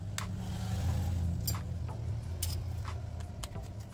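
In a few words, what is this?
tweezers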